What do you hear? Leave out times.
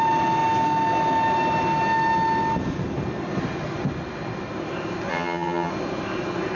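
Tokyo Metro 05 series chopper-controlled subway car running, heard from inside the car.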